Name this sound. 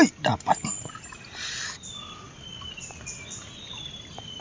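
mud digging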